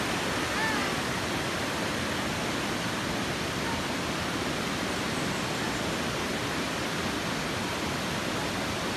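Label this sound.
river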